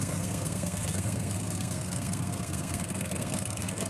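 Several large motorcycles running slowly together as a group, with a steady low engine drone.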